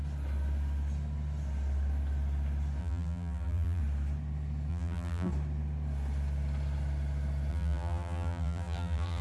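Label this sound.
excavator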